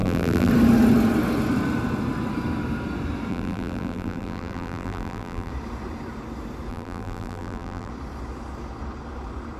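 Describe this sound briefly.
A Regio-Shuttle RS1 diesel railcar pulls away close by.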